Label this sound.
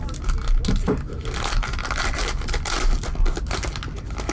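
card pack wrapper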